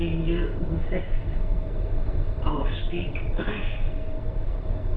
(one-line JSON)
{"title": "Berlin: U1 Hallesches Tor - Subway Ride", "date": "2001-05-20 13:33:00", "latitude": "52.50", "longitude": "13.39", "altitude": "32", "timezone": "WET"}